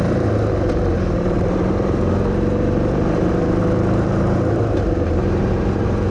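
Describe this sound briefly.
Harley-Davidson Sportster V-twin engine under way on the road.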